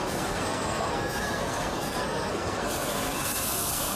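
Car assembly line machinery running: a steady mechanical rumble and clatter with faint short squeaks, and a brighter hiss near the end.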